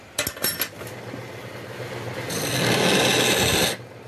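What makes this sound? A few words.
wood lathe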